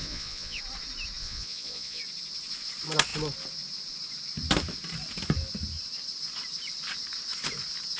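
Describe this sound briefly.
Insects trilling steadily in a high-pitched chorus, with scattered short chirps over it. Several sharp knocks or rustles stand out.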